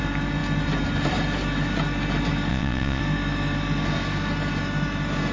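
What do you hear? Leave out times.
Kubota LX2610 compact tractor's 26-horsepower three-cylinder diesel engine running steadily while the tractor drives.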